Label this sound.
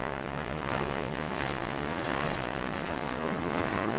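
jet aircraft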